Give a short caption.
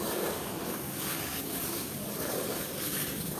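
Hands squeezing and crumbling damp red dirt in a plastic basin, the clumps falling back onto the pile.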